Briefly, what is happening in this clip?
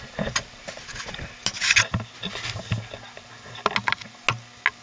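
Handling noise from an action camera being picked up and moved: a scatter of sharp knocks and clicks with rubbing and scraping in between.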